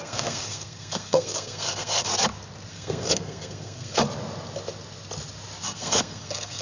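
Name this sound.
knife scraping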